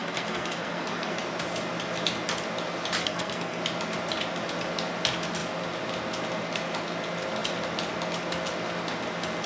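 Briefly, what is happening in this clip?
Continuous typing on a Logitech K120 rubber dome keyboard: a fast, uneven run of soft, muted key presses over a steady background hum.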